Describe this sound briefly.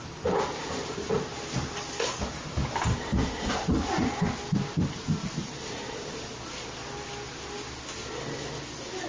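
Muffled footsteps of a small child running on the floor upstairs.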